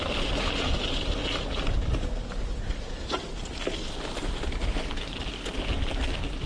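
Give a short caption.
Mountain bike riding along a gravel and dirt trail.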